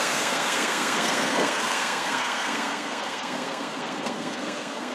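Steady rain falling on leaves and wet pavement, an even hiss that eases a little near the end.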